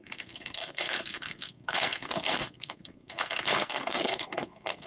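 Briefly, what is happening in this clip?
A foil hockey-card pack wrapper being torn open and crinkled by hand. A few light clicks and rustles come first.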